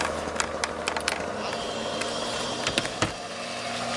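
An engine or motor running steadily, its hum shifting in pitch about one and a half seconds in. Over it come scattered light clicks early on and two sharp knocks about three seconds in, from handling work on the roof.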